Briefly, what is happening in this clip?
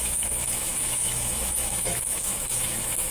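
Pork belly slices sizzling steadily on a charcoal-fired tabletop grill plate, with scattered clicks and scrapes of metal tongs as the meat is moved and turned.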